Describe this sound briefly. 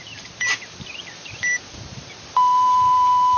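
WOD Proof workout timer app counting down.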